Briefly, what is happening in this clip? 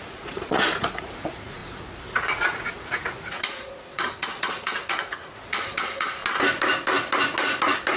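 Hammer beating dented pressed-steel electric-motor covers back into shape.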